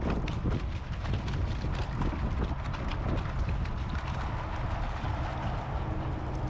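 Wind rumbling on the microphone aboard a rowing eight at rest, with scattered small clicks and knocks, most of them in the first half.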